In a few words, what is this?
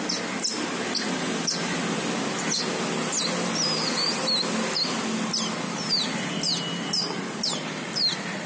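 chirping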